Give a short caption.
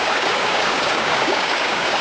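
Shallow stream flowing over rocks, a steady rushing splash of water.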